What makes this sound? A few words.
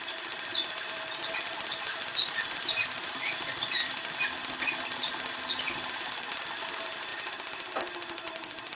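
Wimshurst machine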